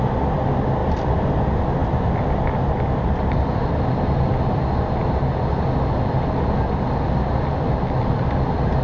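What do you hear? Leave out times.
Steady cockpit noise of an Airbus A320 in descent: an even rumble and rush of air around the flight deck, unchanging throughout.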